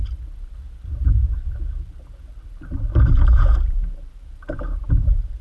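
Water slapping against the hull of a plastic fishing kayak in three noisy surges, the middle one the loudest, over a low rumble.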